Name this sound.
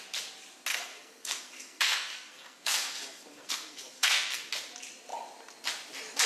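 hand claps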